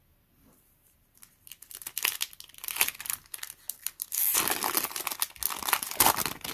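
Foil Yu-Gi-Oh! booster pack wrapper crinkling as it is handled and torn open. It starts about a second in and grows denser and louder near the end.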